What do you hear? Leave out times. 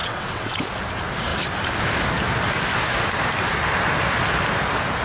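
Sea waves breaking on a sandy shore close by.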